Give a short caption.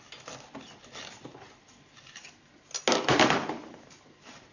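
A tool scraping and knocking against the inside of a bonsai pot as the root ball is cut free from the pot walls.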